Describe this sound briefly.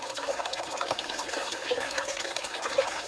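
Steady swirling and trickling of water in a Blue Bowl gold concentrator, fed by a small submersible pump, as the flow washes light sand over the centre drain and leaves the gold at the outer edge.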